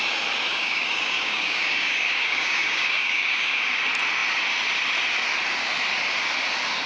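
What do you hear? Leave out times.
Boeing 757-200 jet airliner's two engines at high power on its takeoff roll: a loud, steady rush of jet noise with a high whine running through it.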